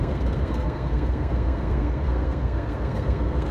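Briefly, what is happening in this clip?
Steady, loud rumble of a moving train locomotive running along the track, heard from on board at the front of the locomotive.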